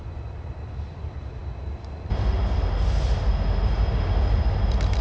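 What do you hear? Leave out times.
Loaded coal train approaching, led by an EMD SD70MAC diesel-electric locomotive whose two-stroke V16 engine gives a steady low rumble.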